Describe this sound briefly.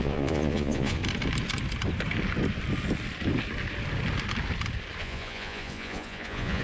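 Wind buffeting the action camera's microphone over the rumble of a mountain bike's tyres on a dirt trail, with many small knocks and rattles.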